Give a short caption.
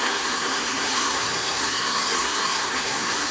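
Handheld angle grinder grinding the steel rotor shaft of a forage harvester down to bearing size.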